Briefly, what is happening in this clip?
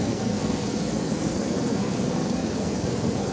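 CV-22 Osprey tilt-rotor aircraft running, a steady dense noise of turbine engines and proprotors that changes in character a few times.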